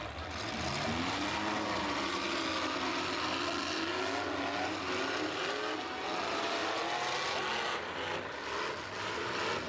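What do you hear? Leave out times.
V8 engines of several full-size demolition derby cars revving hard, their pitch rising and falling over and over, with scattered crashes of the cars hitting each other.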